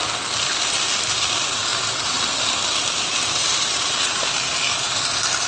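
Poha sizzling faintly and steadily in a hot steel kadhai, with a few light clicks of a steel spatula against the pan near the end as it is stirred.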